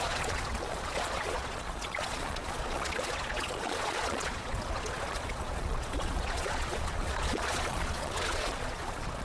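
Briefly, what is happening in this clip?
Aquarium aeration bubbling: air from sponge filters and an air line gurgling and breaking at the water surface in uneven swells, with a couple of sharper pops. A faint steady hum runs underneath.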